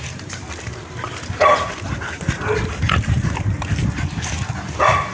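A chow chow gives two short, gruff barks, one about one and a half seconds in and another about three and a half seconds later.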